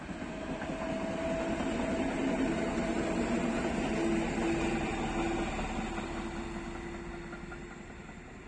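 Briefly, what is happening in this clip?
A Polish EN57 electric multiple unit running past close by.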